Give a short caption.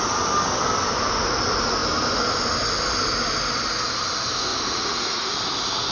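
Steady, high-pitched hissing drone of ambient sound with no clear rhythm.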